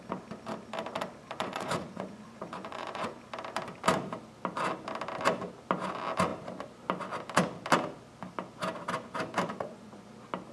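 Steel card scraper drawn in short, repeated strokes across a styrene plastic model hull, a light scraping as it shaves shallow dents into the surface. A sharp click at the very start.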